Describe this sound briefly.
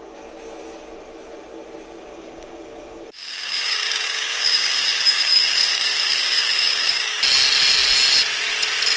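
Stick welding on cast iron.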